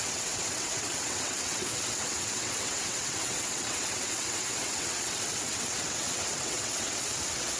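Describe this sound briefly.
A waterfall pouring onto rocks close by: a steady, hissing rush of falling water.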